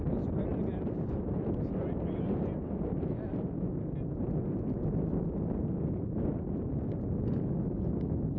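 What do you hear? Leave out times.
Steady wind rumble on the microphone with scattered clicks and knocks from handling a netted lake trout and landing net in an aluminum boat.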